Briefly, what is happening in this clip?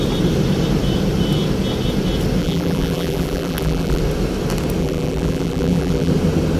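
Steady low rumble of a car's engine and tyres on the road, heard from inside the moving car's cabin.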